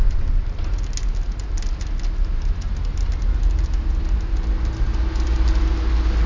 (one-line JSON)
{"title": "budapest, tomp utca, melting water drops from the house roof", "description": "morning time - ice and snow melting\nand dropping fromm the house roofs - some cars and passengers passing bye slowly\ninternational city scapes and social ambiences", "latitude": "47.48", "longitude": "19.07", "altitude": "108", "timezone": "Europe/Berlin"}